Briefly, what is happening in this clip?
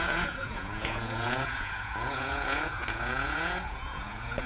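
Drift car's engine revving up and falling back over and over while its rear tyres squeal in long slides.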